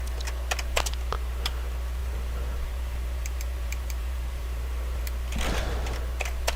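Scattered clicks of a computer keyboard and mouse as number values are typed into a program, a few at a time with gaps between, over a low steady hum.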